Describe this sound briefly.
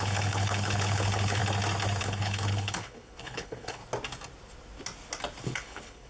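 Electric sewing machine stitching velcro onto a fabric bag.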